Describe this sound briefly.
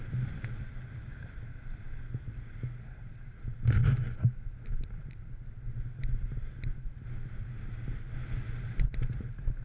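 Wind buffeting a body-worn action camera and snow hissing under the rider while descending through deep powder.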